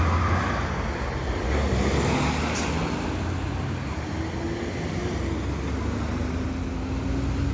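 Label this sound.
vehicle engine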